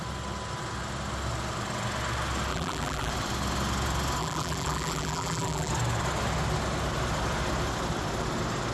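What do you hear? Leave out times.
Convoy of diesel farm tractors driving past, a deep steady engine rumble that grows louder as they draw near.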